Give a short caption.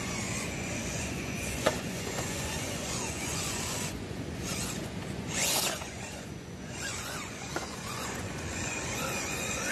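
Scale RC rock crawler with a Tekin ROC412 brushless motor, climbing creek-side boulders.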